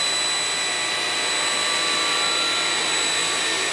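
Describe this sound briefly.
DS A450 automatic aluminum cutting machine's saw blade cutting through a hollow aluminum tube: a loud steady whine with high ringing tones over a rushing noise.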